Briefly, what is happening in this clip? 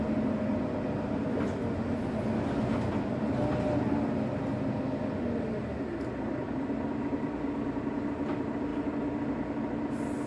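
Mercedes-Benz Citaro city bus's OM 457 hLA six-cylinder diesel idling steadily with a constant low hum, the bus stationary.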